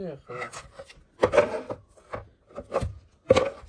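Flat-pack desk panels of white laminated particleboard being handled and moved on a carpeted floor: a few short scraping knocks of board on board.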